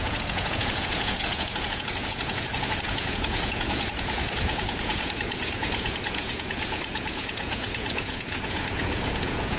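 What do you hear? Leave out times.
Ride-on live-steam model of the Monon 561, a Mountain-type (4-8-2) steam locomotive, running past under steam with a steady hiss.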